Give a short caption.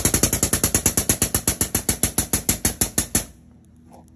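Hydraulic crimper's pump running while crimping a ring terminal onto a heavy-gauge cable.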